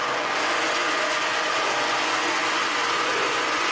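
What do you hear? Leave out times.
Valve seat machine's spindle driving a bull hog throat cutter into a cast-iron Ford 460 cylinder head, opening the port throat at a taper below the valve seat. It makes a steady machine hum with several steady tones that holds unchanged throughout.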